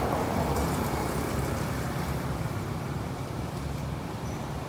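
Steady low rumble of a motor vehicle engine running, as from road traffic.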